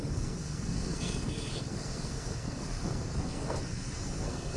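Suzuki Gixxer 155's single-cylinder engine running as the motorcycle rides over a rough unpaved road, a steady low rumble mixed with wind on the microphone.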